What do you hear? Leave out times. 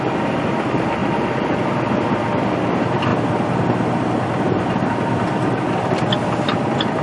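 Steady engine and road noise heard inside a moving semi-truck's cab.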